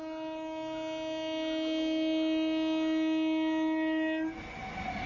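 An Indian Railways locomotive's horn sounds one long, steady blast of about four and a half seconds and cuts off. The rumble of the approaching train's wheels on the rails follows.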